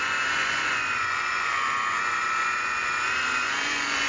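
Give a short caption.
JPT 21-volt cordless angle grinder used as a rotary polisher, its foam buffing pad running at slow speed and working cutting compound into car paint.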